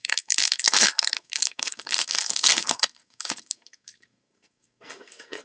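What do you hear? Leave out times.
Foil wrapper of a 2019 Topps Gallery trading-card pack being torn open and crinkled by hand.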